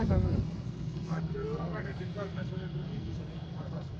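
Indistinct voices of people talking in the background, loudest in the first half-second, over a steady low hum that sounds like nearby road traffic.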